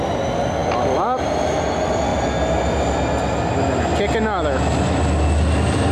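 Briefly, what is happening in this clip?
Diesel switch locomotive running at a steady idle.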